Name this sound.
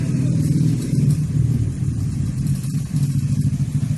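vehicle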